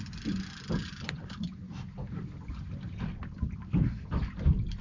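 Wind rumbling on the microphone, with irregular low knocks and a short hiss about half a second in.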